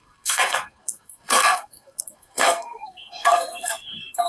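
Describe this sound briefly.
Metal spoon scraping and knocking against a frying pan and a glass jar while chilli pickle is spooned from the pan into the jar: an irregular run of sharp scrapes and clinks, some ringing briefly.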